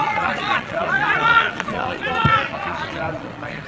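Men's voices shouting and calling across an open football field during play, with a single dull thud about two and a half seconds in.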